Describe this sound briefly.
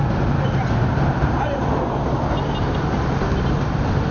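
Road traffic: cars and motorcycles moving slowly along a town street, a steady mix of engine noise.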